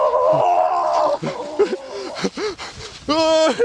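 Men yelling and shouting as they charge: a long loud cry, a few short calls, then a held yell near the end.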